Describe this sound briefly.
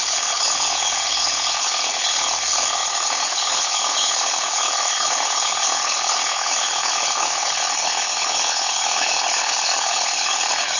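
Angle grinder fitted with a 100 mm carbide-tipped circular saw blade, running under load and cutting through thick aluminium plate: a loud, steady, high-pitched cutting noise with a ratcheting chatter.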